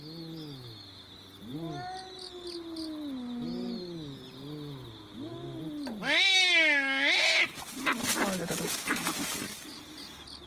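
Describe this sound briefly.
Two cats, an orange cat and a grey tabby, caterwauling at each other in a fighting standoff.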